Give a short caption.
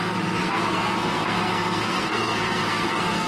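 1999 Crane Carrier garbage truck with an Impac CSL side-loader body driving off: its diesel engine runs steadily.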